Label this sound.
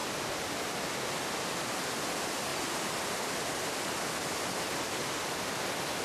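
spillway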